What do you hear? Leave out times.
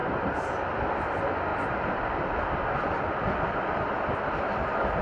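Tram running along its rails, heard from on board.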